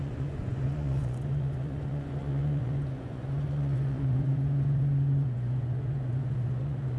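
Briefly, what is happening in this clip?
Twin outboard motors on a center-console boat running at low speed.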